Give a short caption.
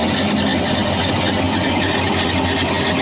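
Belt-driven wheat thresher running steadily under load, a dense mechanical noise over a constant low engine hum.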